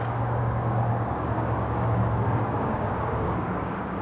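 Steady vehicle noise: a low engine hum under a broad, even hiss, like nearby road traffic.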